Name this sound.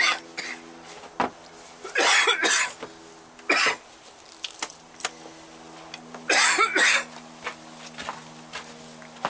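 revolver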